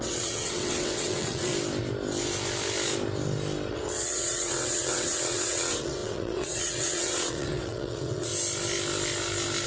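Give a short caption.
Polishing machine running with a steady hum while a brass faucet mixer body is pressed against its spinning polishing wheel, giving a hissing grind that comes and goes again and again as the part is pressed on, turned and lifted.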